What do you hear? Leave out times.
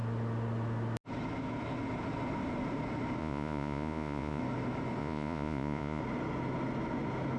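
Small propeller airplane's engine droning steadily, heard from inside the cabin, with two abrupt breaks where the sound cuts out for an instant and resumes.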